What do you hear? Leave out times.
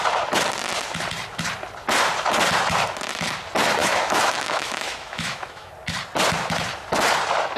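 Multi-shot firework barrage firing shot after shot: sharp bangs and crackling in quick clusters, with short pauses between the volleys.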